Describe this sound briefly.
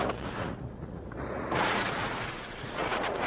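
Wind buffeting the camera microphone in flight under a tandem paraglider. The rush of air swells and drops in loud gusts.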